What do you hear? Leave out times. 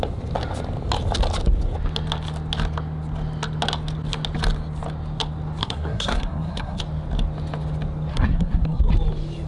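Close handling noise of a surfboard's broken fin being repaired: scattered clicks, taps and scrapes of hands and small tools on the board and fin.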